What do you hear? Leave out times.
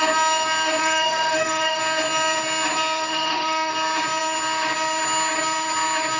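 CNC router spindle running at a steady whine while its small end mill engraves letters into an aluminium plate, the cutting noise of the cutter in the metal under the whine.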